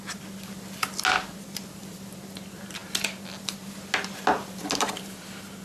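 Plastic marker caps clicking and markers tapped down on a wooden table as one marker is put away and the next picked up. There is one sharp, loud click about half a second in, then a cluster of lighter clicks and taps in the second half.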